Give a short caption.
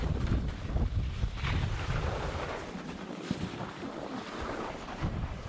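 Wind buffeting an action camera's microphone during a downhill ski run, with skis hissing and scraping over snow.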